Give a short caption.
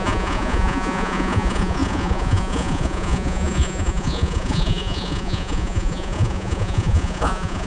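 Urban street traffic: a steady rumble of cars on the road beside the sidewalk.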